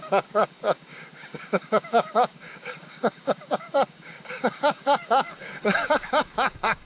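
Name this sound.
laughter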